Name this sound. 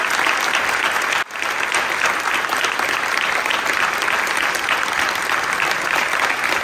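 audience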